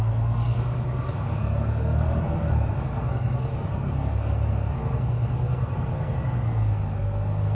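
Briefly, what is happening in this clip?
Volvo B9TL double-decker bus's diesel engine and driveline heard from inside the lower deck under hard acceleration.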